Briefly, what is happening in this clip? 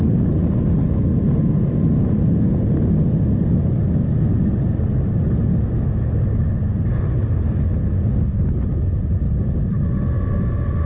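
Suzuki GSX-S 1000 motorcycle's inline-four engine running while riding, under heavy wind noise on the action camera's microphone.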